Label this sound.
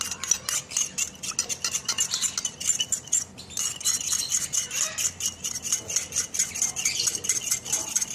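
spoon stirring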